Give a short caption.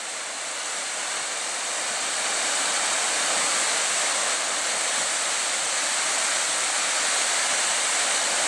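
Water pouring over a weir below sluice gates and tumbling onto rocks.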